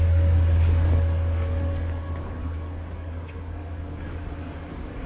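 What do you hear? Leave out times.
Deep, steady droning hum of an air compressor.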